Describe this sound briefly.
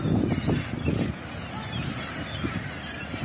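A flock of gulls calling over a steady rush of surf, with wind gusting on the microphone.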